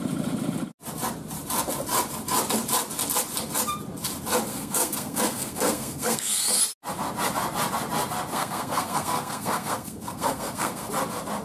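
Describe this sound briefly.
Tools working wood.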